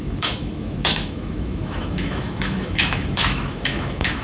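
Light plastic clicks and taps from handling a DJI Osmo Mobile 3 folding smartphone gimbal, about six short clicks at uneven intervals.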